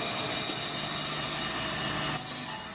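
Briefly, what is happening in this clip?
JZ-2.3B automatic padlock-shell drilling machine running.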